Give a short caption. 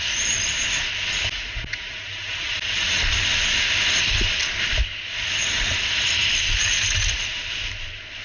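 Skis sliding and scraping over packed snow at speed, with wind buffeting the microphone and irregular low thumps as the skis ride over bumps.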